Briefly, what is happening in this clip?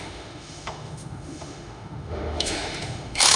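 Cordless impact wrench hammering a kickstand mounting bolt tight in short bursts.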